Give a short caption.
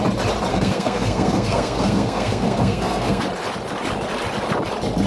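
A heavy engine running steadily with a low rumble, amid loud, dense noise.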